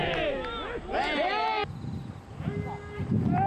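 Several voices calling out together, rising and falling in pitch, for about two seconds. The sound then cuts off abruptly to quieter field sound, with another voice calling near the end.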